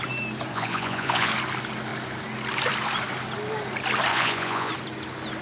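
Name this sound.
water lapping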